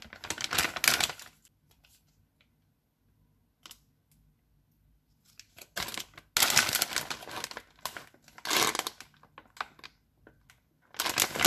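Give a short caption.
Plastic grocery bags and food packaging crinkling and rustling in repeated bursts as groceries are unpacked.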